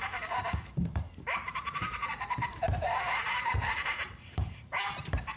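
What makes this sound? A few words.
dog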